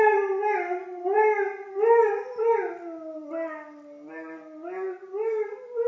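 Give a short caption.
Doberman howling, set off by distant emergency sirens.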